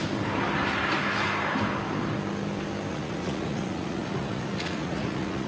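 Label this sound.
room hum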